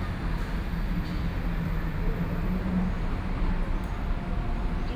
ZhongYuan Park, Taipei City - Elderly chatting
Afternoon sitting in the park, Traffic Sound, Sunny weather, Community-based park, Elderly chatting
Binaural recordings, Please turn up the volume a little
Zoom H4n+ Soundman OKM II